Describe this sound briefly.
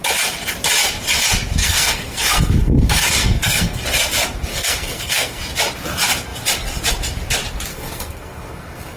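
A long-handled ice scraper chipping and scraping at ice-covered pavement.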